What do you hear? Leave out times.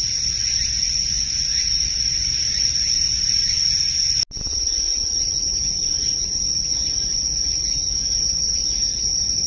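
Crickets singing at night.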